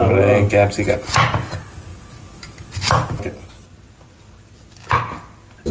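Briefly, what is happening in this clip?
Kitchen knife chopping a green bell pepper on a wooden cutting board: about seven sharp, unevenly spaced strikes of the blade against the board.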